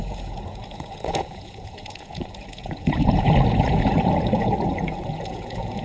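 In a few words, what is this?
scuba bubbles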